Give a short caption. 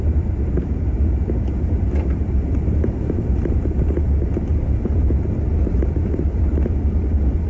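Vehicle driving over a gravel road: a steady low drone of engine and tyres, with a few short knocks from bumps along the way.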